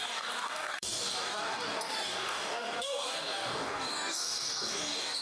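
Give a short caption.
Indoor basketball game sound in a gym: a ball bouncing on the hardwood court and players' voices, echoing in the hall.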